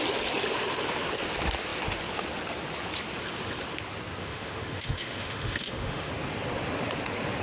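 Steady wash of water along a rocky shore, with two short clusters of sharp clicks about five and six seconds in.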